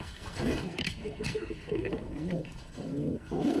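Racing pigeons cooing, low and soft, with two sharp clicks about a second in.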